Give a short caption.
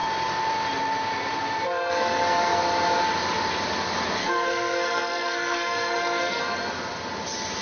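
Norfolk Southern GP50 high-hood diesel locomotive passing with a train of covered hoppers.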